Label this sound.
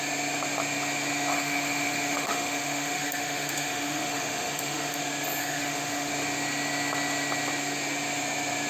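keyboard switch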